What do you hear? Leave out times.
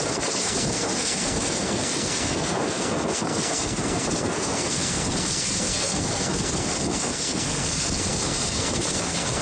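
Train running, with a steady rushing noise and wind buffeting the microphone.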